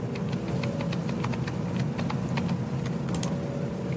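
Computer keyboard being typed on: a quick, irregular run of faint key clicks, about four or five a second.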